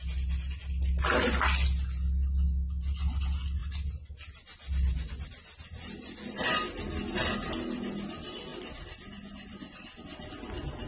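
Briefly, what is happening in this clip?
Hand rubbing along the barrel of a Canon air rifle: scratchy rubbing strokes in stretches with short pauses, broken by a few sharp knocks.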